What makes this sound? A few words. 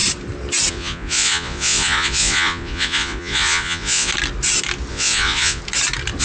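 spray can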